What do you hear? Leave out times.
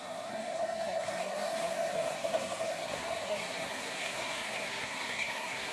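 Passenger train hauled by an Indian Railways WAP7 electric locomotive passing at speed.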